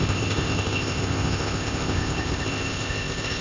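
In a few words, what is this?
car engine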